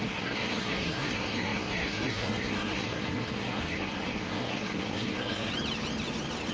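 Wheels of a Class 390 Pendolino electric train squealing as it moves slowly over curved pointwork. The squeal is high and warbling, rising and falling a few times a second over a steady rumble.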